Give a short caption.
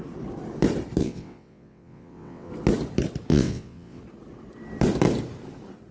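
Aerial fireworks going off.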